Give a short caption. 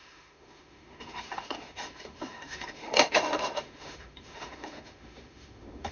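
Cardboard perfume packaging being handled and unpacked.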